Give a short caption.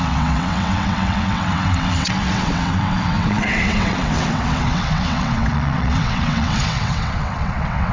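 An engine running steadily.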